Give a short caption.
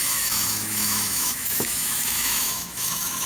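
Electric nail drill fitted with a sanding cap bit, running faintly and rasping against the skin around the fingernail, buffing off dead skin and cuticle.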